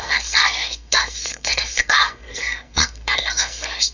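A girl talking softly, close to a whisper, into close microphones, with a few sharp mouth clicks between the words.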